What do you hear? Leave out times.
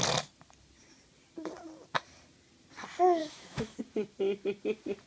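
A five-month-old baby coos.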